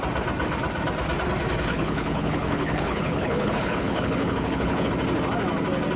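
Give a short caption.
Engine of a small river car ferry running steadily as the ferry moves off from the landing and crosses the river.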